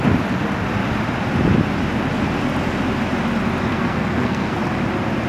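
JLG 1255 telehandler's diesel engine running steadily while the boom is raised hydraulically.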